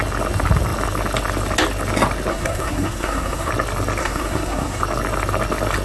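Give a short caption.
Stew bubbling steadily in an earthenware güveç pot under a baking-paper cover, a dense fine crackle of simmering: the dish is still cooking and not yet done.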